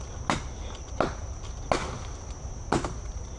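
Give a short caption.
Carbon-steel blade of a Glock 78 field knife chopping into a fallen tree trunk.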